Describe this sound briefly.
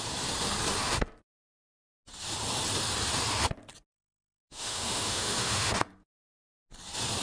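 A long knife slicing down through a dense orange block, five separate cuts.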